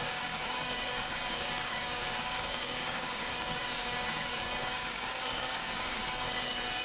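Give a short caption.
Electric hand mixer running at a steady whine, its beaters working a thick mixture of crushed pineapple, vanilla instant pudding mix and pineapple juice in a glass bowl.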